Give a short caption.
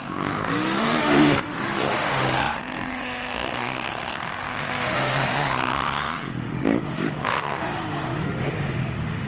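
Kawasaki motocross bike engines revving hard, their pitch climbing and falling again and again as the bikes accelerate, shift and pass.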